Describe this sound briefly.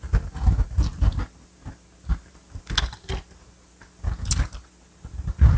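Crunchy biting and chewing of crispy fried chicken: sharp crackles of the fried coating, coming in bursts with short pauses between them.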